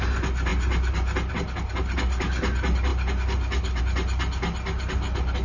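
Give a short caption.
Scratching off a lottery scratch ticket: a quick, steady run of short scratching strokes.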